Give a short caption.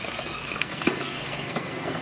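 Children's battery-powered ride-on scooter running: its small electric motor and gearbox whine steadily over a low hum.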